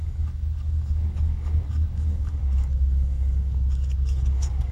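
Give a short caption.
A steady low rumble throughout, with a few light metal clicks and scrapes as a flat drift is worked against the trigger plate pin in a sidelock shotgun's action.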